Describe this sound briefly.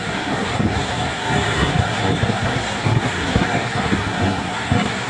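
Running noise of a passenger train coach at speed, heard through its open window: a steady rumble of wheels on the rails with a rhythmic clickety-clack, and at times a faint steady whine.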